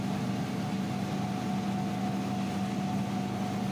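Animal-feed pellet mill running steadily under load while pressing feed mash into pellets: a constant motor hum with a fainter higher tone over a broad grinding hiss.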